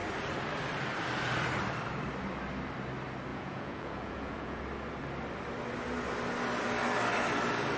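City street traffic: a vehicle passes about one and a half seconds in, and near the end a motor scooter's engine comes up close as it rides by.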